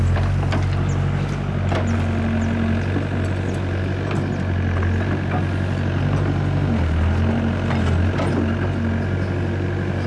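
Doosan DX55W wheeled excavator's diesel engine running steadily under working load. Scattered knocks and scrapes come from its bucket and blade working dirt and debris, with a louder scrape near the end.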